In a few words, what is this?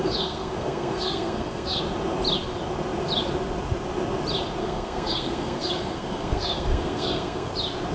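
bird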